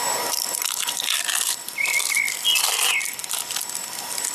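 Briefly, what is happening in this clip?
Thin plastic film crinkling and rustling close up as individually wrapped processed cheese slices are peeled out of their wrappers, in several short bursts of crackling.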